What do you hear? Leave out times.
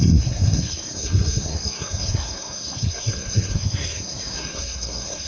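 Insects chirring steadily in two high, even tones.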